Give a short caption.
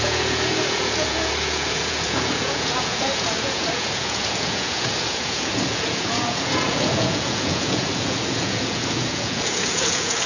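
Heavy rain pouring onto a wet road, a steady hiss throughout.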